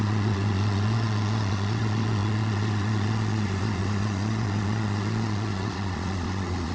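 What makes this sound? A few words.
dump truck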